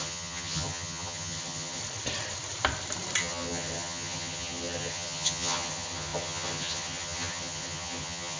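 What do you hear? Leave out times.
Mutton curry sizzling in a kadai while a wooden spatula stirs and scrapes through the meat, with a steady hiss and a few sharp knocks against the pan.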